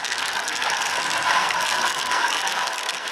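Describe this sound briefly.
Wind and rain noise heard from inside a motorcycle helmet on a moving scooter in heavy rain, with many scattered ticks of raindrops striking.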